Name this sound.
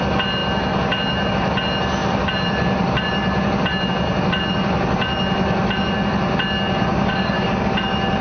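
diesel locomotive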